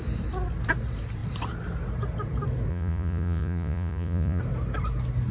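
Backyard hens clucking softly while foraging, a few short scattered clucks over a low steady rumble.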